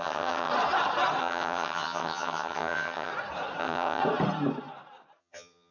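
Canned audience laughter, many people laughing together for about five seconds before it cuts off. Just after, a single bright ding rings out and fades.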